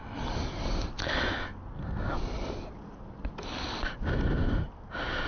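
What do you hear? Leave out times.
A person breathing close to the microphone: a series of short huffs and sniffs, with a couple of sharp clicks.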